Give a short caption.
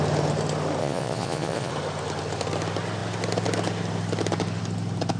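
Engine of a ride-on miniature railway locomotive running with a steady hum.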